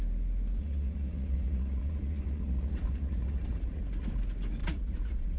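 Motorhome driving on a rutted dirt road, heard from inside the cab: a steady low rumble of engine and tyres. A few sharp knocks and rattles come in the second half, the loudest about four and a half seconds in.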